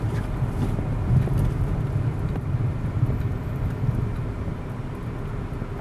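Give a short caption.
Car engine and road noise heard from inside the cabin as the car drives off from a green light and cruises: a steady low rumble.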